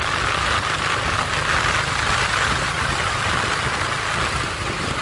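Steady wind noise rushing over the microphone, with a vehicle engine running low underneath, heard while riding in the open on a moving vehicle.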